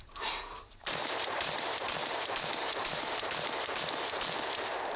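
12-gauge pump-action shotgun, a Tokarev USA TX3, firing birdshot shot after shot in quick succession, with the pump worked between shots. The shots start about a second in and run together into one continuous loud racket.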